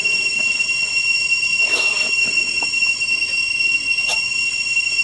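Hand-eating of rice and noodles, with a couple of soft chewing and mouth sounds and a few faint clicks near the end, over a steady high-pitched insect drone.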